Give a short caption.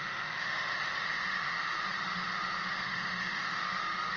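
Motorcycle engine running at speed under a steady rush of wind.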